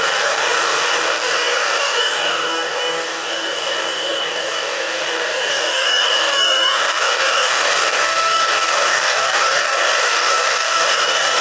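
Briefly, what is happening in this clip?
Scale-model helicopter's Jakadofsky Pro 6000 gas turbine whining steadily, with the rotor's whoosh.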